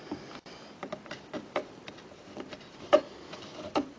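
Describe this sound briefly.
Handling noise: irregular clicks, taps and knocks as a hand moves over and grips a vintage metal cine-projector desk lamp.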